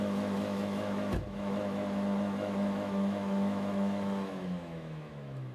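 Car engine held at steady high revs with the accelerator pressed, with one sharp click about one and a half seconds in. Near the end the pedal is released and the revs fall away toward idle.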